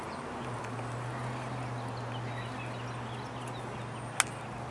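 Shimano Calcutta Conquest BFS HG baitcasting reel being wound in, giving a low steady hum for about three and a half seconds, with a single sharp click near the end.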